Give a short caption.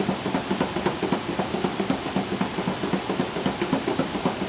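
Lidded plastic box holding a removed implant in Ringer's solution, wrapped in a towel and shaken hard by hand, rattling and sloshing in a rapid, steady rhythm.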